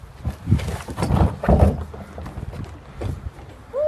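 Plastic wheelbarrow being tipped over and shaken out to dump its load of straw and manure: a run of irregular knocks and scraping thuds, loudest about one and a half seconds in.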